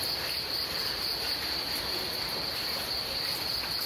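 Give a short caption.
Crickets chirping in a steady, rapidly pulsing chorus over the even hiss of falling rain.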